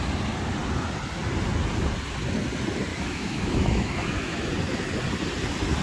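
Wind buffeting the microphone as a steady low rumble, with surf washing on the beach behind it.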